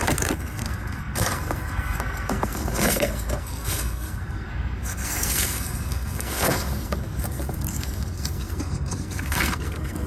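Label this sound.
blade scraping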